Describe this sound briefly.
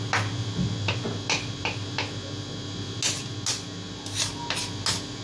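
Kitchen utensils and dishes clinking and tapping as cooked fried rice noodles are served into containers.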